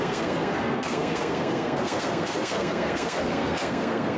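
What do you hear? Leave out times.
Several Marine rifles firing rapidly and overlapping on a concrete-walled range, echoing.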